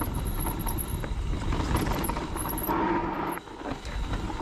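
Mountain bike descending a rocky dirt trail: a steady rumble of wind and tyres on dirt and stones, with scattered clicks and knocks as the bike rattles over bumps.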